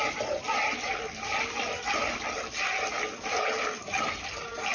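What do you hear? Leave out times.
A cow being milked by hand.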